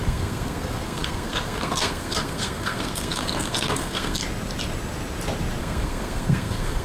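Miniature schnauzer chewing a treat: a run of faint, quick crunching clicks from about one and a half to four seconds in.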